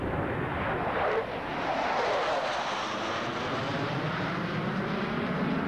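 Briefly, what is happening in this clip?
Two Sukhoi Su-22 jets flying past in formation, their engines making a loud steady jet roar whose tone sweeps up and down as they pass.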